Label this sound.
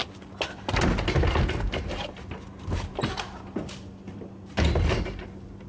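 knocking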